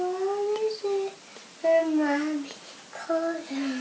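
A young boy singing a French nursery rhyme unaccompanied, in drawn-out notes broken by short pauses.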